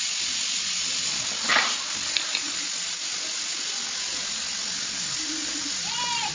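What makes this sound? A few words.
hiss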